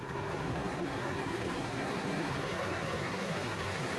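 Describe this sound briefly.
CC206 diesel-electric locomotive's engine running steadily beside the platform.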